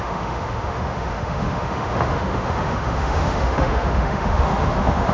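Steady road and wind noise from a moving car: a low rumble with a hiss above it, growing slightly louder.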